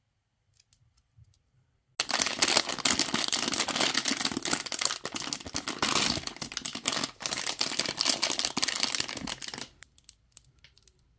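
A thin plastic blind-box bag being torn open and crinkled by fingers: dense crackling full of small clicks that starts suddenly about one and a half seconds in and stops abruptly near the end.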